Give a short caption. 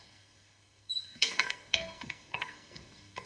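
Wooden spatula knocking and scraping against a stainless steel pot while stirring cashews roasting in a little oil.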